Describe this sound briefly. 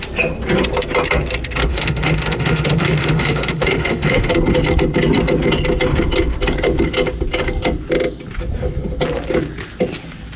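Ratchet tie-down strap being cranked tight over a round hay bale, its pawl clicking rapidly over the gear teeth.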